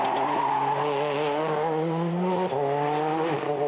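Ford Focus WRC rally car's turbocharged four-cylinder engine pulling hard, its note climbing slowly and then dropping sharply a little past halfway, as at an upshift.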